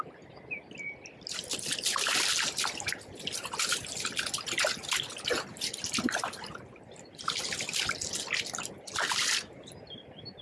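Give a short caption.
A barbel of about three kilograms thrashing in a landing net at the water's surface, splashing hard in two bouts.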